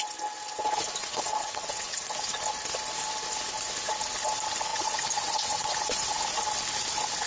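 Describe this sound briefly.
Fish sizzling in oil and liquid in a pan on a gas burner.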